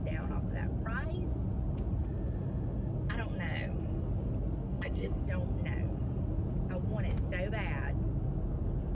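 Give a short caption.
Steady road and engine rumble inside a moving car's cabin at highway speed, under a woman talking in short stretches.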